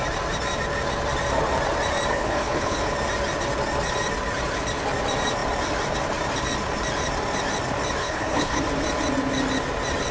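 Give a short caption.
Pioneer 3-AT four-wheeled robot's geared drive motors running as it drives, a steady mechanical whine with a constant high tone over a noisy hum.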